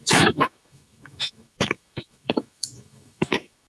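A short, breathy burst from a person close to the microphone, followed by a few faint, scattered clicks.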